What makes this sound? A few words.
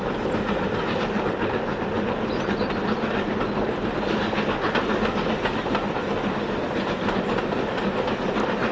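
steam locomotive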